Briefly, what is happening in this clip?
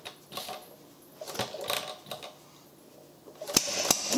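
A small Carlisle & Finch hit-and-miss gas engine being spun over by hand at its flywheels.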